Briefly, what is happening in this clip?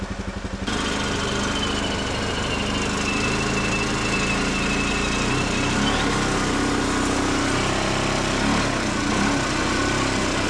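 Tractor engine running steadily under way.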